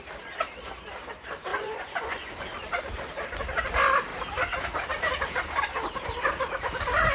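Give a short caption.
A flock of caged Arab chicken pullets clucking on and off.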